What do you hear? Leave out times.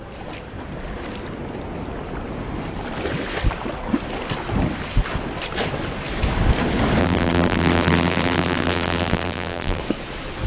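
Paddle strokes splashing and surf washing around a sit-on-top fishing kayak as it is paddled in through the breakers, with wind buffeting the microphone.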